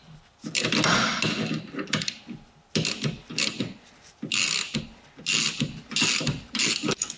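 Socket ratchet clicking through quick back-and-forth strokes in several bursts with short pauses, undoing a 13 mm rear brake caliper bolt while a spanner holds the guide pin from turning.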